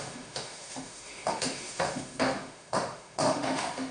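Slotted metal spatula tapping and scraping against a frying pan as a crepioca is pressed and moved in the pan: about seven sharp, irregularly spaced taps.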